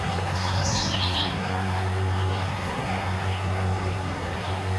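Birds chirping a few times about a second in, over a steady low hum of outdoor background noise.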